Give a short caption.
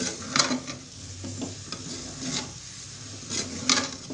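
A metal spatula stirring and scraping through fried moong dal dumplings in a metal kadai, with irregular scrapes and clinks against the pan over a steady quiet sizzle of oil.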